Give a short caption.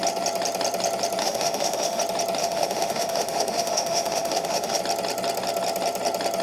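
Electric home sewing machine running at a steady speed, stitching a straight seam through fabric: a steady motor whine with a fast, even ticking of the needle strokes.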